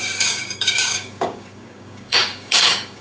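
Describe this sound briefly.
Metal teaspoon stirring yeast in a small mug.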